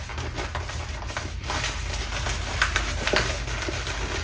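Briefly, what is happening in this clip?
Inflated latex 260 modelling balloon squeaking and rubbing in the hands as it is twisted into pinch twists.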